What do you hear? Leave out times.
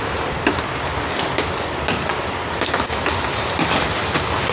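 Tent being pitched by hand: nylon fly rustling, light metallic clinks of tent stakes and fittings, and scattered clicks and knocks as the guylines are pegged out. Two dull thumps.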